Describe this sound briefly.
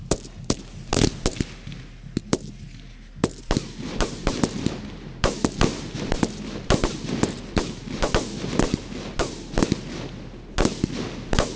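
Ground-fired fireworks going off in rapid succession.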